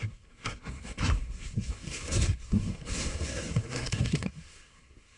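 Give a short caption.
A pleated cabin air filter being slid out of its plastic housing and set down on a ribbed rubber floor mat: irregular scraping and rustling with light knocks of the filter's frame.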